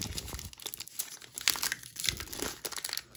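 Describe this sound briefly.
Foil-lined trading-card pack wrapper being torn open and crinkled by hand: a continuous run of irregular crisp crackles and rips.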